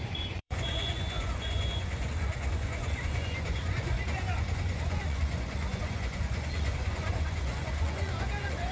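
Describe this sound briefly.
Road traffic stuck in a jam: a steady rumble of idling and creeping engines from buses, cars and motorbikes, with frequent short horn toots scattered throughout.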